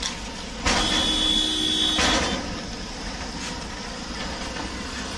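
Slow road traffic of cars rolling past. A steady horn-like tone sounds for about a second and a half, starting about a second in, and a short loud rush of noise comes just after two seconds.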